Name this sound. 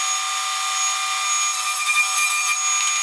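woodworking saws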